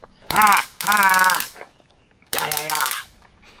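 A man laughing hard in three loud bursts, the last about two and a half seconds in.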